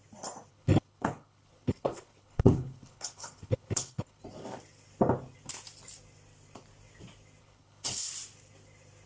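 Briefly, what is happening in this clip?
Hand tools (pliers, nippers, a utility knife, an awl, a wire spool) set down one after another on a leather apron over a wooden table: a string of separate knocks and clacks. A short rustle follows after a quiet stretch.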